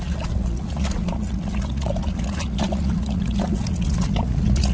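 Sea water sloshing and trickling around shoreline rocks over a steady low motor hum. A few faint clicks are scattered through it, the snips of scissors cutting shrimp bait.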